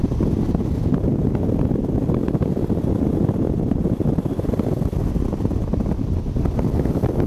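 Steady, loud low rush of wind over the microphone of a flexwing microlight trike gliding with its engine stopped, with no engine sound at all.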